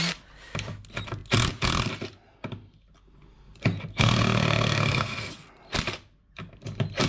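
Cordless impact driver on a long socket extension hammering out a long screw, in bursts: a few short ones in the first two seconds, a longer run of about a second and a half around four seconds in, and a last short one near the end, with clicks and knocks between.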